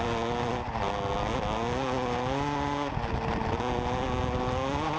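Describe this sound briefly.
KTM 250 SX two-stroke single-cylinder dirt bike engine under hard riding, revving up and down so that its pitch climbs and drops again and again.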